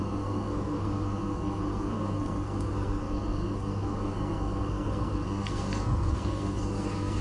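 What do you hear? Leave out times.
Steady low electrical hum.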